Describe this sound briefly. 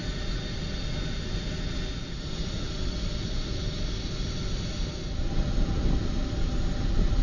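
Airbrush spraying paint with a steady hiss over a steady low rumble.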